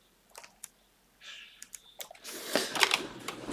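A few scattered clicks of a computer mouse and keyboard, then, from about halfway through, louder rustling and clicking as someone pushes back and turns in an office chair to get up.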